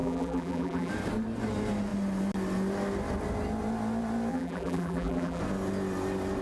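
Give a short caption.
Renault Clio Group A (FA7) rally car's four-cylinder engine at full effort, heard from inside the cockpit. The revs climb and fall again and again, with rising pitch through each gear and sharp drops on lifts and braking for the tight corners.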